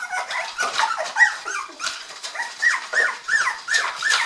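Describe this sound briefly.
A litter of cocker spaniel puppies squeaking and whimpering in many short, high-pitched overlapping calls.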